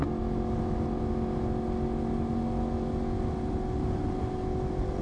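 Yamaha R1 inline-four engine running under way at steady revs, with low wind rush underneath. Just after the start there is a small click and the engine note steps down slightly, then it holds steady.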